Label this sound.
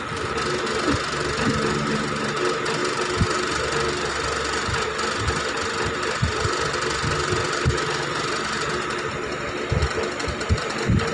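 machine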